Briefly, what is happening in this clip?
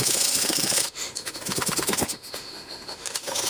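Scrubbing and scraping on the gasket face of an old Clinton small engine's cylinder block.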